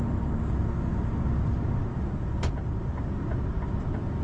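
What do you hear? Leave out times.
Car driving in rain: steady low engine and road noise.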